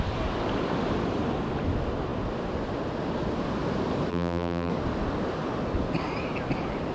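Ocean surf washing in the shallows: a steady rush of small breaking waves and foam.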